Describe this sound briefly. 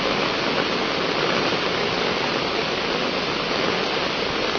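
Heavy monsoon downpour: a dense, steady hiss of rain pouring onto the road and vegetation.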